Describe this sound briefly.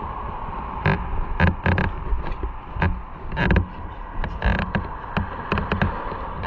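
Motorcycle running: a steady hum under many sharp knocks and clicks.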